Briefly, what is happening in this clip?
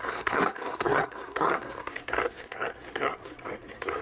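Hand-pull cord food chopper: each pull of the cord gives a quick whirring zip as the blades spin through vegetables in the plastic jar.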